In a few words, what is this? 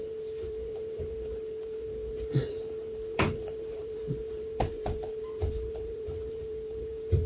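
paintbrush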